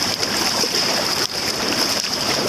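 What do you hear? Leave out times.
Double-bladed paddles splashing with each stroke and water rushing along the hull of a tandem racing kayak paddled hard at sprint pace.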